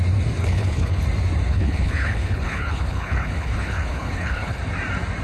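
A crow cawing in an even series of short harsh calls, about eight of them, roughly two a second, starting about one and a half seconds in. A steady low rumble runs underneath.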